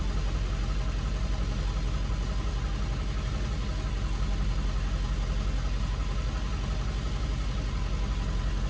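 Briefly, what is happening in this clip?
Tow truck's engine idling steadily, heard from inside the cab.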